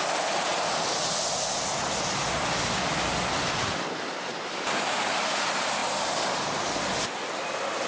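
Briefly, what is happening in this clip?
Steady noise of motorway traffic.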